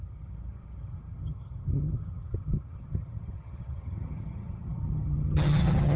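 Street traffic: a car passing on the road, with a low wind rumble on the microphone that turns much louder suddenly near the end.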